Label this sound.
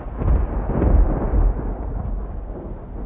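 rumble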